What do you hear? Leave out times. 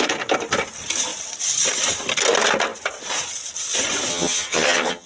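Shovel scraping into sand and gravel.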